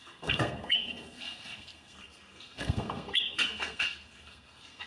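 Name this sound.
bulbul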